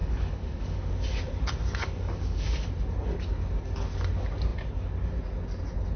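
Paper and stationery being handled: several short rustling, sliding strokes over a steady low background hum.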